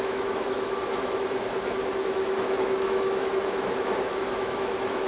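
Bombardier rubber-tyred automated metro train running at steady speed, heard from inside the front car: tyres rumbling on the concrete guideway under a steady hum that holds one pitch.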